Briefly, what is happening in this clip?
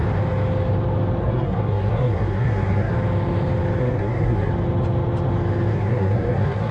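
Claas Jaguar 960 forage harvester running with its chopper drum spinning during the automatic knife-sharpening cycle.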